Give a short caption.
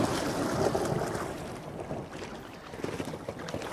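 Water splashing and sloshing around boots wading in the shallows beside an inflatable PVC boat.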